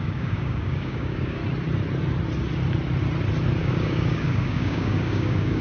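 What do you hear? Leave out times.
A steady low engine-like rumble, as of a motor vehicle running nearby, under even outdoor noise.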